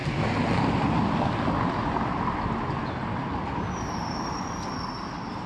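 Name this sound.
traffic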